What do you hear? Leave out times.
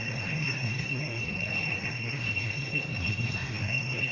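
Insects droning steadily in one unbroken high tone, over a low rumble, with a few faint ticks.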